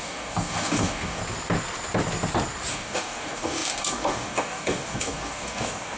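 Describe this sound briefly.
Irregular knocks, taps and rustling as 10-3 electrical cable is pulled by hand through holes drilled in wooden wall studs, the cable slapping and rubbing against the wood.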